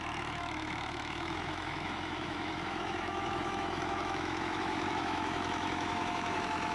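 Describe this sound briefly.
Farm tractor's diesel engine working under load while dragging a rear scraper blade through the soil.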